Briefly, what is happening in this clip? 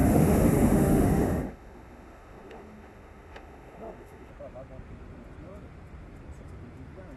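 Hot-air balloon's propane burner firing in two loud blasts.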